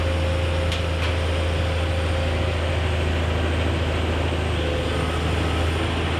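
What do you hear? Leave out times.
High-reach demolition excavator's diesel engine running steadily under load, with a faint high whine that rises and falls as the boom moves.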